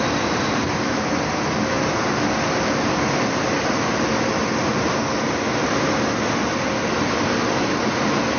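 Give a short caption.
Ten-colour rotogravure printing press running at production speed, the film web moving through it: a loud, steady machine noise with a few faint steady whines over it.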